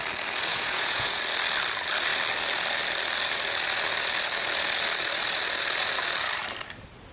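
Cordless power tool running steadily for about seven seconds on a front brake caliper bolt, loosening it. It starts suddenly and cuts off near the end.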